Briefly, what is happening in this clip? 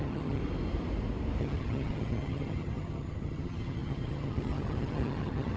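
New York City subway train running through the station.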